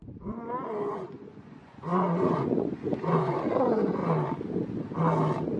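Male lion roaring: a loud roar at the start, a short lull about one and a half seconds in, then a run of deep repeated roars coming roughly once a second.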